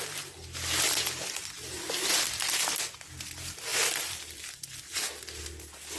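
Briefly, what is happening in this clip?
Footsteps and brushing through dense forest undergrowth.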